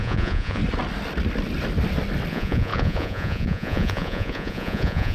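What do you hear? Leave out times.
Wind buffeting the camera microphone and knobby tyres rumbling over a dirt trail as a mountain bike descends, with frequent knocks and rattles from the bike over bumps.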